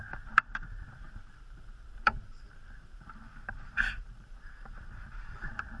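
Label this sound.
hand tool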